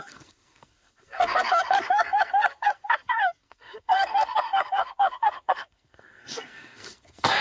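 A man's high-pitched laughter in two long fits, each a quick run of short 'ha' pulses, with a short pause between.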